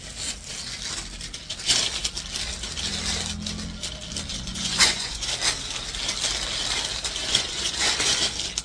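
Clothes and their plastic packaging being handled, rustling and crinkling with many small sharp crackles.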